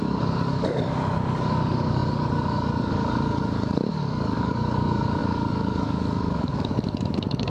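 Yamaha WR250R's 250 cc single-cylinder four-stroke engine running steadily while cruising on the road. The engine's pitch drops once about halfway through.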